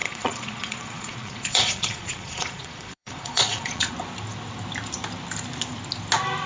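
Metal spoon pressing and turning bael fruit pulp soaked in water in a bowl: faint wet squishing, with a few light clicks of the spoon against the bowl.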